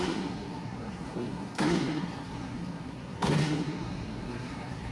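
Three heavy thumps about a second and a half apart, each with a short ringing tail, over a steady low hum.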